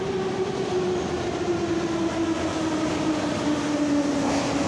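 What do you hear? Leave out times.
Metro train approaching and pulling into the station.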